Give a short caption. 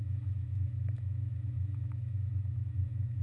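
Passenger ferry's engines running underway with a steady, unbroken low drone, with a few faint clicks on top.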